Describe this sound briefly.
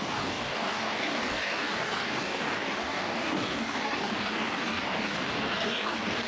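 Mountain stream flowing over rocks: a steady noise of running water.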